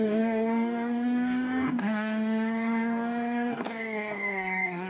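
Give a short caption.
Peugeot 208 VTi R2 rally car, its naturally aspirated 1.6-litre four-cylinder engine revving hard and changing gear, the note rising and falling as it brakes for and accelerates out of tight bends.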